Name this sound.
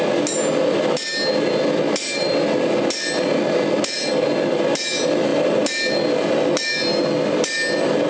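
hammer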